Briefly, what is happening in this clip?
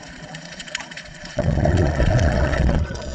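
Underwater ambience of a diver's breathing.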